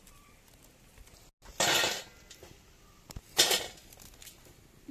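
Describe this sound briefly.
Two short clattering clinks of metal against a steel plate.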